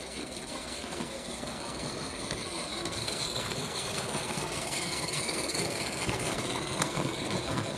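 Live-steam 16mm-scale model locomotives running, with the modified Mamod 0-6-0 hauling its coaches close by. Wheels clatter along the track and steam hisses, growing steadily louder.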